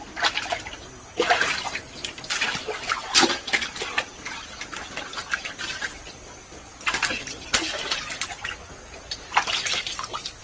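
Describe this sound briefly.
Shallow muddy water sloshing and splashing in irregular bursts as a person wades through it, churning it with the feet and hands.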